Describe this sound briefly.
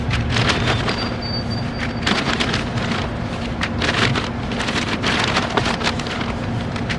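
Gloved hands scooping and working potting soil into plastic planting pots: soft, irregular rustling scrapes.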